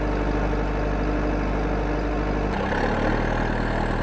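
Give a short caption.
Truck engine running steadily at idle.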